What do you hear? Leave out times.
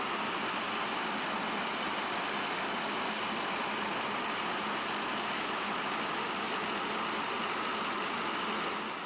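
Crown Sumo rice combine harvester running, a dense steady engine and machinery noise.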